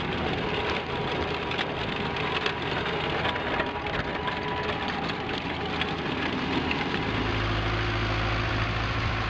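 Tractor wheels and a green implement's wheel rolling through field soil at close range: an even rushing noise with scattered clicks and knocks from clods and stones. About three-quarters of the way in it changes to the steady low drone of an Ursus tractor's diesel engine running at working speed.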